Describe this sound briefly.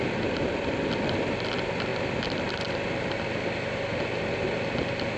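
Steady wind rush and road noise at the microphone of a camera mounted on a Buell 1125R motorcycle riding at road speed, with the bike's running engine mixed into it.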